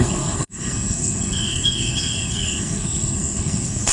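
Insects buzzing steadily, with a short chirping trill about two seconds in. Near the end, a single sharp shot from a Manlapat fishing air gun fired into the water at a fish.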